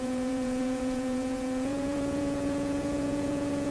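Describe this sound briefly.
Sting light sport airplane's engine and propeller as a steady droning hum at takeoff power on the runway.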